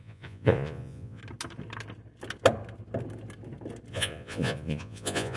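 Plastic clicks and knocks as a GE SmartWater refrigerator water filter cartridge is gripped and twisted in its housing to unscrew it for replacement. There are several sharp clicks spread over the few seconds, over a steady low hum.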